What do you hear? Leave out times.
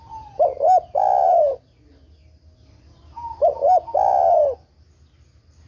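Spotted dove (tekukur) cooing.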